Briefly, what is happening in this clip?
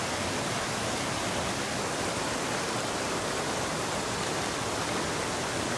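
Steady rush of water pouring over a low weir and running through a shallow, rocky river.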